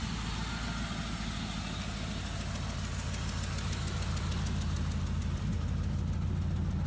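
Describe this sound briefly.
V8 engine of a 1946 Ford pickup hot rod.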